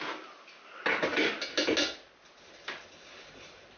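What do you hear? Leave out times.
Hand tool knocking and scraping against a corroded basin waste under a ceramic basin, in irregular metallic clinks.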